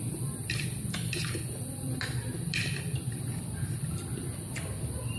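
Eating salad: a handful of short, sharp crunches and clicks from chewing lettuce and cucumber and a fork working on the plate, the loudest about two and three seconds in, over a low steady hum.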